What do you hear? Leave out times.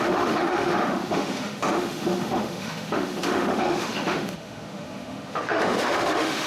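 Long steel ladle scraping and knocking against a metal kadai as thick masala is stirred and fried over a gas flame.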